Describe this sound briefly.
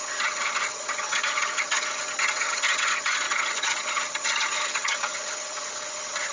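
Vacuum cleaner running with a steady high whine.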